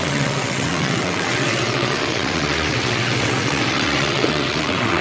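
A loaded tipper truck's diesel engine pulling steadily in first gear, heard from inside the cab, with road noise from the truck crawling over a rough, potholed dirt track.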